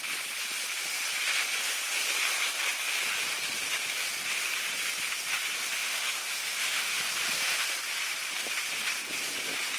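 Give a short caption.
Skis sliding over groomed snow, a steady hiss mixed with wind on the microphone.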